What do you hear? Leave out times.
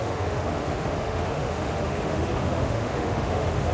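Heavy rain pouring steadily onto a flooded road, an even hiss that grows slowly louder.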